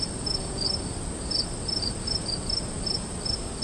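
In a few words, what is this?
cricket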